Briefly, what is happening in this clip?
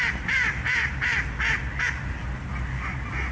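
A flock of mallards quacking in bouts of quick, repeated quacks.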